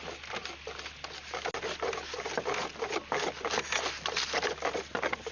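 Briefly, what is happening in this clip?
Several knives cutting and peeling raw onions on wooden cutting boards: irregular sharp taps of blades striking the board mixed with crisp slicing through the onion flesh.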